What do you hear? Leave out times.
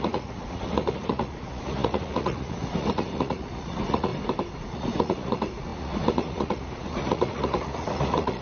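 JR Freight DF200 diesel-electric locomotive passing at speed.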